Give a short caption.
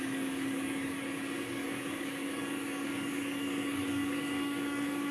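Pyramid electric mixer grinder running at full speed, grinding chopped onion to a paste in its steel jar, with a steady motor whine.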